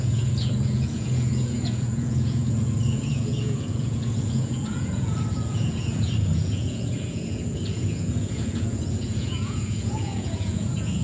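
Outdoor ambience: a steady low hum, a continuous high-pitched insect drone, and scattered short bird chirps.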